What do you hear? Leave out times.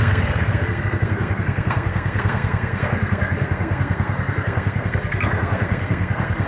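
A small engine running steadily with a fast, even putter.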